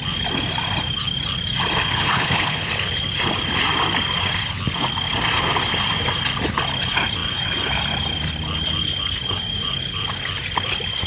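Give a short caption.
A chorus of frogs croaking over a steady high-pitched drone.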